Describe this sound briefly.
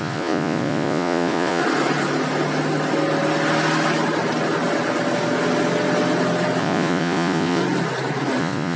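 Tofaş Doğan SLX engine heard from inside the cabin as the car drives, a steady hum over road noise.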